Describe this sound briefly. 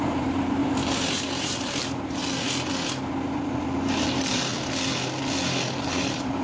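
Shoe-repair sanding machine running with a steady motor hum, and a black sole being pressed against its abrasive wheel in repeated gritty rasping strokes.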